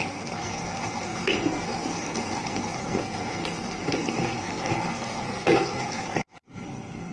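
Chicken pieces simmering in oyster-sauce gravy in a non-stick wok: a steady bubbling hiss broken by a few sharp clicks, the loudest about five and a half seconds in. Near the end the sound cuts to a quieter steady hiss from the wok simmering under its glass lid.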